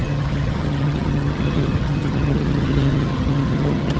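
Steady low rumble of street traffic, with an even hiss above it.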